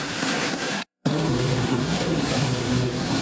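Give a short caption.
Twin-shaft tire shredder running loud and steady as its hooked blades tear a whole tire apart, with a low hum under the noise.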